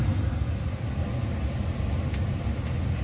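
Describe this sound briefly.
A steady low mechanical hum, with a few sharp clicks and knocks from a plastic rice paddle and the lid against a Staub cast-iron pot as cooked rice is turned over.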